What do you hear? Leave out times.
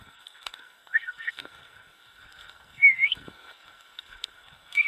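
A person whistling to call a dog: four short warbling whistle phrases that dip and rise in pitch, the first a run of several notes.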